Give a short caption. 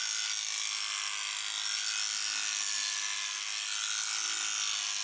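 Electric sheep-shearing machine running steadily, its handpiece cutters clipping through a sheep's thick wool.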